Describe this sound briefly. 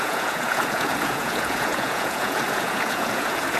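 Small creek rushing and splashing over rocks in a low cascade: a steady, even babble of moving water.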